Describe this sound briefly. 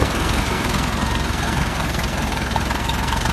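Farm tractor engine running steadily as it tows a round basket boat up the beach, with surf washing behind.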